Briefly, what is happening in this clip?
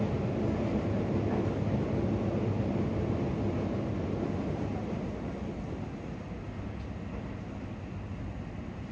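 Yokohama Municipal Subway 4000 series train with Mitsubishi hybrid SiC-VVVF drive running through a tunnel, heard from inside the car: a steady rumble of wheels and running gear.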